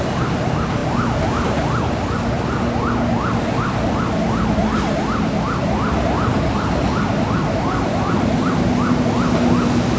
Sec., Zhongyang Rd., Tucheng Dist., New Taipei City - Traffic Sound
Traffic Sound
Zoom H4n +Rode NT4